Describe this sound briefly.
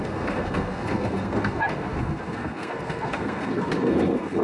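Wind buffeting the microphone as a steady rushing noise.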